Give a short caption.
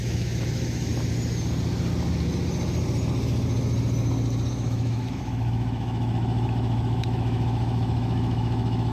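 Soft-serve ice cream truck running close by.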